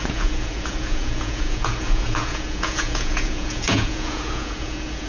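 Hockey trading cards being handled and flipped through by hand, with light scattered clicks of the card edges and one sharper click about three and a half seconds in.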